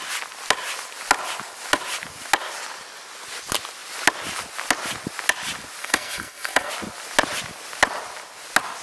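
Hultafors axe chopping into a log on the ground: about fifteen sharp, evenly paced strikes, roughly one every two-thirds of a second, with a short pause about two and a half seconds in. The chopping stops about a second before the end.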